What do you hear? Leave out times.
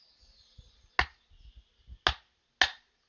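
A wooden club striking the back of a metal blade set in the top of a stick, splitting the wood on a chopping block.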